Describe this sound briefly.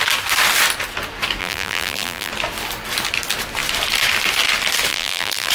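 Thin filo pastry sheets and baking paper crinkling and rustling as they are handled and smoothed out flat. The sound comes in uneven bursts.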